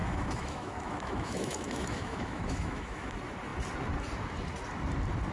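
Wind buffeting a moving phone microphone, a steady rumbling rush, mixed with bicycle tyres rolling along a paved path.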